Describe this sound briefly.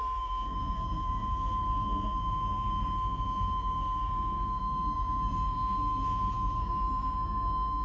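Chevy Express 3500 engine idling, heard from inside the cab as a steady low rumble.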